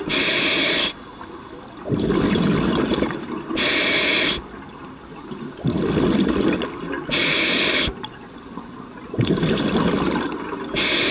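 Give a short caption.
Scuba diver breathing underwater through a demand regulator.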